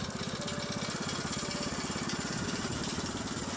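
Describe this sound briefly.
Motorbike engine running steadily while riding, with an even, rapid pulsing and a constant rush of noise.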